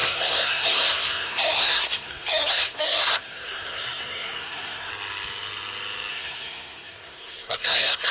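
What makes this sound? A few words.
voice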